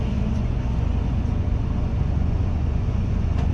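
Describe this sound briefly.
Diesel engine of a JCB tracked excavator running steadily as it digs.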